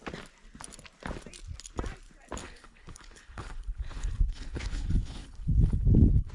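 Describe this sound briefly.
Footsteps clacking and scuffing on loose rocks and boulders, with wind rumbling on the microphone.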